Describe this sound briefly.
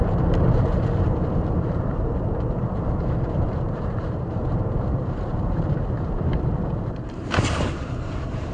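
Hurricane wind and heavy rain.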